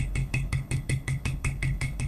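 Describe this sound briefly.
Stencil brush pouncing paint through a plastic stencil onto a painted glass demijohn.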